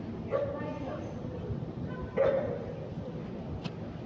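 A dog barking twice, once about half a second in and more loudly about two and a half seconds in, with a sharp click near the end.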